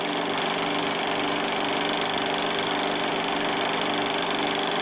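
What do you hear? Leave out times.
16mm film projector running steadily, its film-advance mechanism making a fast, even mechanical rhythm.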